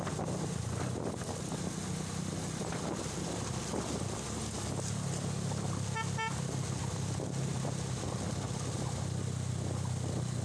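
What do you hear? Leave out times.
Motorcycle engine running steadily at cruising speed, heard from the riding bike with wind rushing over the microphone.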